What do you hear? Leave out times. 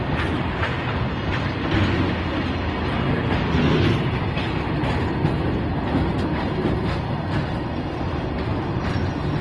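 Freight train of open-top wagons rolling past close to the track: a steady rumble of wheels on rail, with repeated clicks and clacks as the wheels cross the rail joints.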